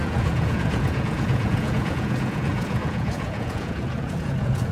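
Steady low rumble with a faint hiss of outdoor background noise; no distinct event stands out.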